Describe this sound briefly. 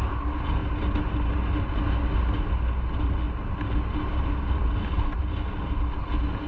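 Motorcycle engine running at a steady cruise while riding, with wind rushing over the microphone.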